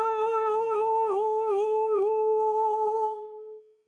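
A woman's voice toning one long held note, steady in pitch apart from three brief dips in the middle, fading out shortly before the end.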